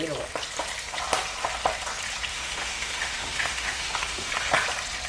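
Whole catfish deep-frying in hot oil in a pan: a steady sizzle with scattered crackling pops of spattering oil.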